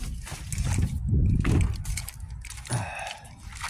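Handling noise in a car's engine bay: a sharp knock at the start, then scattered knocks and clicks as the wiring-harness plugs are reached for and moved, over a low rumble.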